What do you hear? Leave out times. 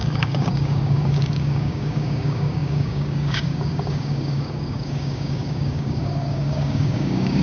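Outdoor ambience dominated by the steady low hum of an engine running, with a high, rapidly pulsing insect-like chirp coming and going above it and a few sharp clicks.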